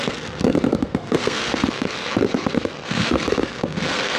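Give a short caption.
Fireworks display: aerial shells bursting in quick succession.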